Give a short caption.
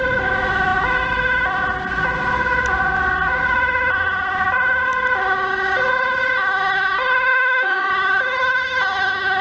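Dutch two-tone emergency sirens alternating between a high and a low note as an ambulance and a police car pass one after the other, two sirens at times sounding together out of step.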